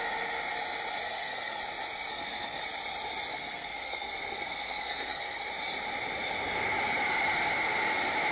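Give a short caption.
Steady rolling noise of a container freight train's wagons running past on the rails, joined by a silver electric multiple-unit train passing on a nearer track.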